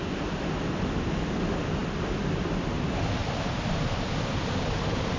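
Waterfall water crashing and spraying close to the microphone: a steady, dense rush of water.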